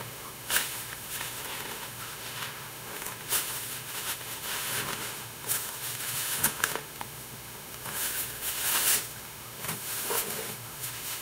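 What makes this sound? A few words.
soap foam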